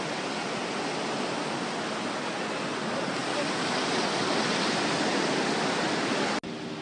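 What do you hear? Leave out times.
Ocean surf breaking and washing up a sand beach: a steady rushing noise.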